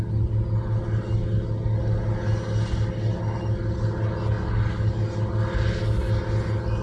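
John Deere 7820 tractor's six-cylinder diesel engine running steadily under load as it pulls a seed drill: a constant low drone with a steady hum.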